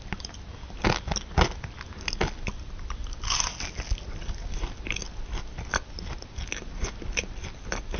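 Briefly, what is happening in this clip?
Biting and chewing a kouign-amann pastry: its crisp crust crunches and crackles in many quick, irregular clicks between softer chewing.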